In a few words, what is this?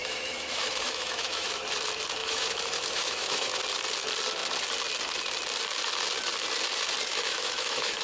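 crackling noise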